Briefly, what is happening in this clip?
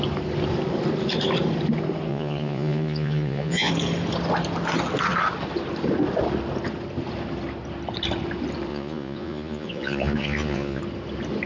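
Seawater washing and splashing among rocks at the water's edge, with a few sharp knocks.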